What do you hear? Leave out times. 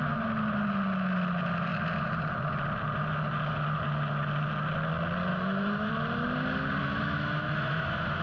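Motorcycle engine at speed on a racetrack, its pitch rising as the rider accelerates and falling as he eases off, several times over, with a steady rush of wind noise throughout.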